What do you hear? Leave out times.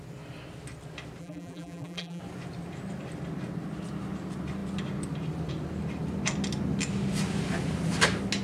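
Scattered sharp clicks and taps of hands handling parts on an engine, over a steady low hum that slowly grows louder.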